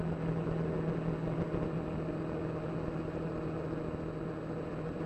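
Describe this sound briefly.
Onboard sound of a Legends race car's Yamaha motorcycle engine under racing load. It holds a steady note.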